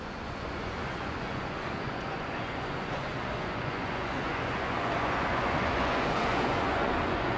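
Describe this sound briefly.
City street traffic noise that grows steadily louder, including a city bus passing.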